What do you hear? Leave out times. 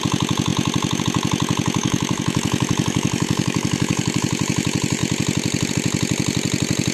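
Small engine-driven water pump running steadily with a rapid, even firing beat, pumping water out of a pond through its hoses.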